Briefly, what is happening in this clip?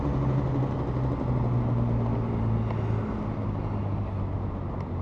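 A motorcycle engine comes close, over steady city traffic noise.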